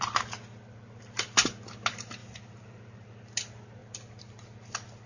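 Clear plastic cassette case being handled and opened: a dozen or so irregular sharp clicks and taps of the plastic, over a faint low hum.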